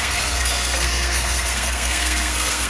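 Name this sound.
frying pan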